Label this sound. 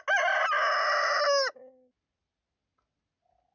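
rooster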